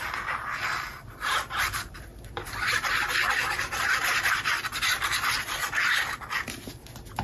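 A liquid-glue bottle's nozzle scratching and rubbing across the back of a sheet of patterned cardstock as glue is spread on, with the paper rustling. It goes in several stretches with short breaks in between.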